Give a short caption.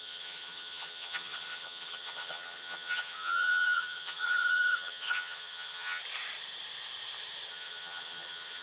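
A steady, high, hissing insect drone from the forest canopy.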